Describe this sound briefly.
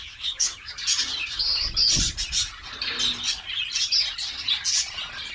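A caged flock of white Java sparrows chirping without a break, many short, high calls overlapping one another.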